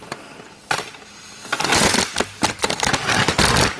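Camera tripod being lowered and adjusted: a single click about a second in, then a couple of seconds of rattling and clicking handling noise.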